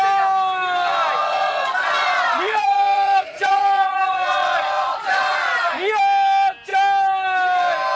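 Protest slogans shouted and chanted by a crowd in Bengali, a phrase about every two to three seconds, each rising into a long, high, held shout.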